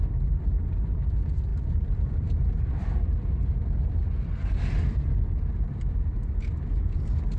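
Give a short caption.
A car driving: a steady, loud low rumble of road and engine noise, with a few faint brief rustles over it.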